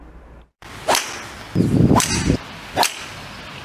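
Golf balls struck by clubs: three sharp cracks about a second apart, over a steady hiss.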